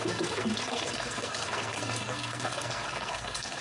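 Tap water running into a plastic electric kettle through its open lid as it fills, a steady splashing flow.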